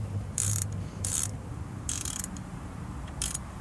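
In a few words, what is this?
ratchet wrench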